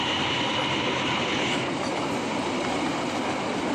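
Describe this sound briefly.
A passenger train hauled by a CC 206 diesel-electric locomotive passes close by, a steady rumble and rush of engine and carriages.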